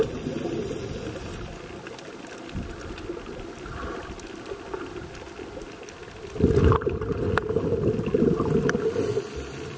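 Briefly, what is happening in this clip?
Underwater recording.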